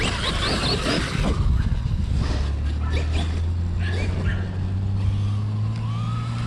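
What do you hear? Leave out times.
Electric motor of a Traxxas RC monster truck whining as the truck is driven hard across grass, rising and falling in pitch with the throttle.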